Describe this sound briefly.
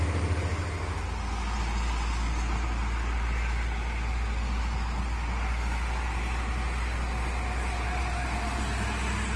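Steady highway traffic noise: tyres and engines of cars and trucks passing on a multi-lane toll road.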